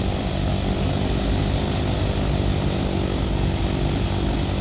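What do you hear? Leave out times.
Ilyushin IL-14's 14-cylinder Shvetsov ASh-82T radial piston engine running steadily, its propeller turning.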